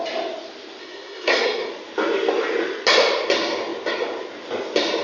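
A metal spoon scraping and clanking against the inside of a metal cooking pot as food is stirred: about seven irregular strokes, roughly one a second, each sharp at the start and fading quickly.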